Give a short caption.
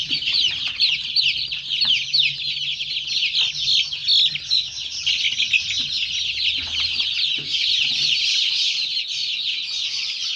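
A flock of 19-day-old ayam kampung super (Joper) chicks peeping without pause, a dense chorus of high-pitched chirps.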